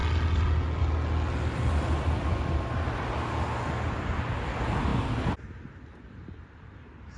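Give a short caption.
Single-engine propeller airplane flying low overhead. Its engine drone grows louder, peaks, and drops in pitch as it passes.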